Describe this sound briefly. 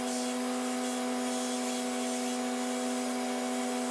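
A KMG belt grinder running at steady speed while a steel knife blank is ground to profile against the belt: a steady motor hum with grinding hiss over it.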